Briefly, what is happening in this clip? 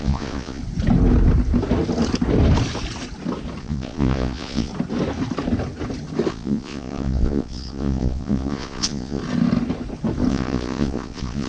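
Wind buffeting the microphone on a small boat at sea, with irregular knocks and rustles.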